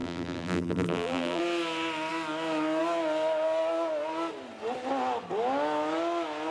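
Tube-chassis hill-climb buggy's engine revving hard under load as it climbs a steep dirt hill. The revs wind up sharply about half a second in and hold high. Around four and a half seconds in they drop off briefly with a couple of quick blips, then climb back up near the end.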